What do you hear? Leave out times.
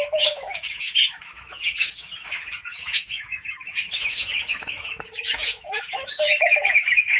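Laughing dove cooing.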